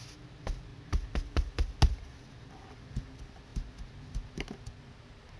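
Clicking on a laptop: a quick run of about six sharp clicks about half a second in, the last the loudest, then a few softer scattered clicks.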